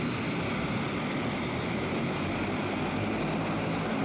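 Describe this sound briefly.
Dash 8-102 turboprop engines starting.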